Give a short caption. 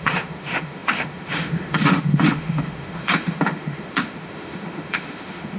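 Irregular light clicks and taps of fingers twisting and working the plastic fill cap on a Road Shower 4L roof-mounted solar shower tank.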